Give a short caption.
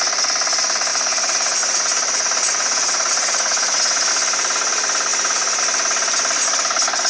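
Small single-cylinder engine of a walk-behind hand tractor running steadily under load, its rotary tiller churning through soil and crop stubble. The engine makes a rapid, even knocking.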